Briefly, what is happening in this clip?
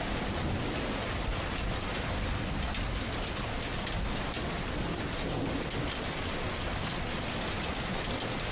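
Heavy rain falling steadily, with low rumbles of thunder.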